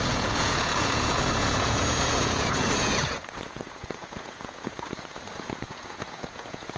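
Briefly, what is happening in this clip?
A cordless drill drives a roofing screw through corrugated steel roofing sheet.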